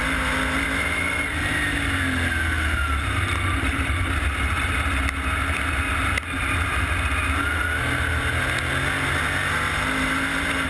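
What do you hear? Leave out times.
Vintage supermodified race car's engine heard from the cockpit, revving up along the straights and dropping off into the turns, over and over lap after lap.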